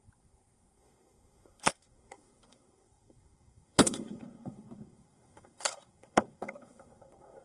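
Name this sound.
shotgun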